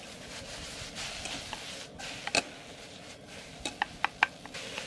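Fried rice sizzling in an iron wok over a gas camp stove as it is stir-fried, a steady hiss with a spatula knocking and scraping against the pan several times, the sharpest knock about halfway through and a quick run of knocks soon after.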